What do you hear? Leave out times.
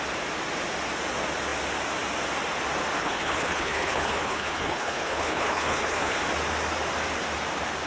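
Ocean surf.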